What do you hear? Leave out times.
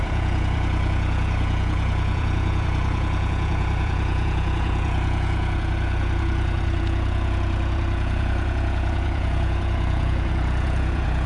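New Holland 3630 TX Plus tractor's three-cylinder diesel engine running steadily under load at about 1700 rpm, pulling a disc harrow through ploughed soil.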